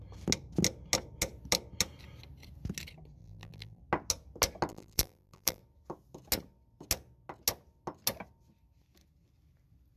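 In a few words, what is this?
tool tapping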